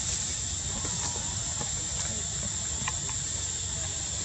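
Insects droning steadily on one high pitch, with a low rumble underneath and a few faint clicks.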